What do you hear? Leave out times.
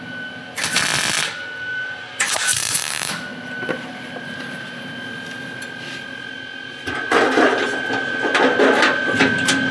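MIG welder tack-welding a butt seam in sheet-steel hood panels.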